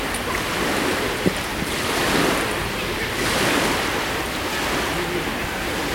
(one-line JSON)
{"title": "Lake Ekoln, Morga Hage, Uppsala, Sweden - beach at lake Ekoln on a sunny winter day", "date": "2020-01-19 12:31:00", "description": "splashing waves, wind, people walking along the beach, talking, laughing, jogging.\nrecorded with H2n, 2CH, handheld", "latitude": "59.76", "longitude": "17.64", "altitude": "17", "timezone": "Europe/Stockholm"}